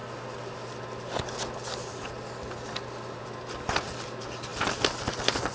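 Printed paper pages being handled and flipped, with scattered rustles and crinkles that get busier over the last two seconds, over a steady low hum.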